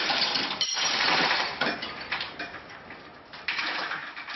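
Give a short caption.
Metal-on-metal rattling and clinking from the chain hoist and engine hardware while a Toyota 4A-G engine is being lifted out of the car.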